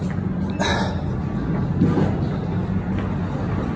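Train station platform ambience: a steady low hum with a short, high sound about a second in and a fainter one about two seconds in.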